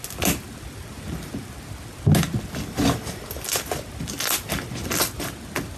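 Sticky homemade glue slime, made sticky with body wash, being stretched, folded and squished by hand: about half a dozen short wet crackles and snaps as it pulls apart and is pressed together.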